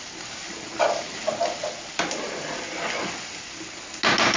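Sweet corn frying in margarine in a skillet with a soft, steady sizzle while a spoon stirs it. Near the end comes a quick run of five or six loud knocks, the spoon striking the pan.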